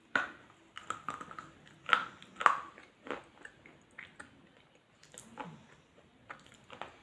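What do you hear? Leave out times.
A person biting and chewing a crunchy snack close to the microphone: irregular crunches.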